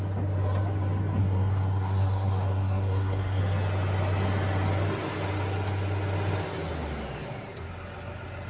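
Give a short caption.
John Deere 750J-II crawler dozer's diesel engine running steadily as it works.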